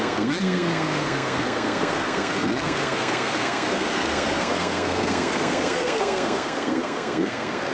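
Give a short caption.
Off-road vehicle driving through a water crossing.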